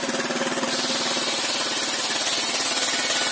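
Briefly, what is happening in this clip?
Engine-driven circular sawmill blade ripping through timber, a loud high hiss over the steady engine drone.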